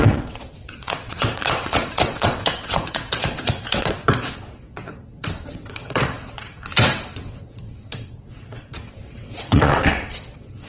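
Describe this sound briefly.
Tarot cards being shuffled by hand.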